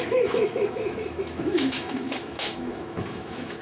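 Two sharp clicks, a little under a second apart near the middle, over faint wavering voices and a low steady hum.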